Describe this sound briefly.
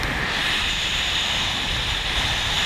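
Steady rush of wind on the microphone mixed with road and engine noise from a vehicle driving at speed on a paved highway.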